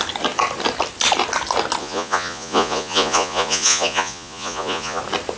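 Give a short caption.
Close eating sounds of people swallowing fufu dipped in slimy ogbono soup.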